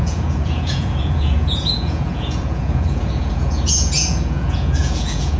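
Cockatiels calling: many short, high chirps and squawks scattered throughout, with two louder squawks about three and a half seconds in, over a steady low hum.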